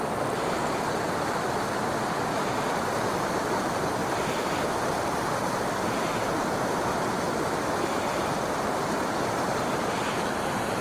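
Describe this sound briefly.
Shallow river water rushing and churning over rocks in a riffle, a steady even rush.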